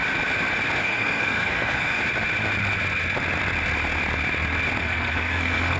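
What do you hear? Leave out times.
Quarter midget race car's small single-cylinder engine running at racing speed, heard close from the driver's helmet.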